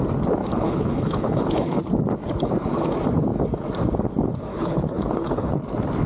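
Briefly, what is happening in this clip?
Bike ridden fast down a rocky trail: continuous clatter and knocking as the tyres and suspension hit rocks, with wind rushing on the microphone.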